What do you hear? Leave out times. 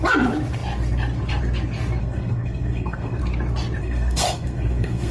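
A poodle barking.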